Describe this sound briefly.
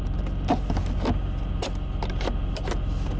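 Metal clicking and scraping as a screwdriver is worked down into the gate of a Mercedes E320's automatic gear selector to free the stuck shift lever, over the steady low hum of the idling engine.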